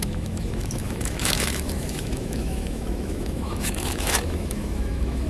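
Rustling, crinkling handling noise from the camera being moved about on the scooter, loudest about one and a half seconds in and again around four seconds in, over a steady low rumble.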